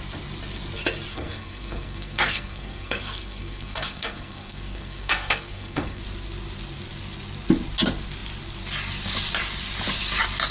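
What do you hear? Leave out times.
A spoon stirring bitter gourd (karela) into an onion-tomato masala in a metal pan over a steady frying sizzle, with irregular clinks of the spoon against the pan.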